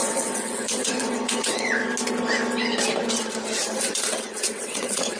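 Bricklaying: a steel trowel and fired clay bricks knocking and clinking, a dozen or so sharp, irregular taps, over a faint steady hum that fades out about halfway.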